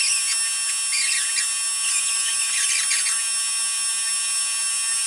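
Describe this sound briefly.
A steady, high-pitched electric buzz made of many even tones, like a small motor running, holding level throughout.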